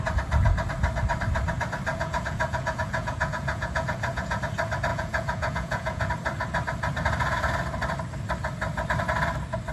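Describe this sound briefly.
Miniature steam train running past.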